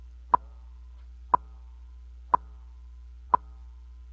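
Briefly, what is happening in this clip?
Radio Reloj's signature clock tick.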